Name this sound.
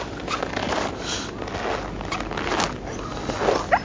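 footsteps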